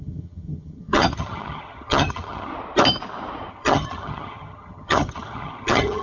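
Six .45 ACP pistol shots from a Glock 41 Gen 4, fired about one a second, each a sharp crack; some are followed by a short metallic ring from the hanging steel plate targets being hit.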